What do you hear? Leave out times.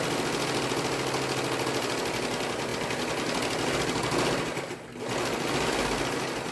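Brother 1034DX serger (overlocker) running fast, stitching a seam along the raw edge of two fabric layers and trimming it even.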